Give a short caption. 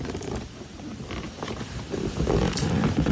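Cardboard toy box with a clear plastic dome being handled and tilted: scattered light taps, knocks and rustles of cardboard and plastic.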